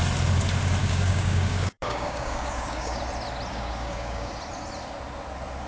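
Toyota pickup truck engine running low and steady for about two and a half seconds, then it cuts off abruptly. Quieter outdoor background follows, with faint high bird chirps.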